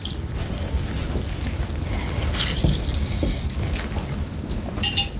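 Lemon squeezed by hand, its juice trickling and dripping onto a plate of food, with a quick cluster of light clicks near the end.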